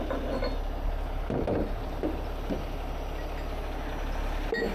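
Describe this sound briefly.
A heavy truck engine running steadily, with scattered metallic clinks of chain and rigging hardware.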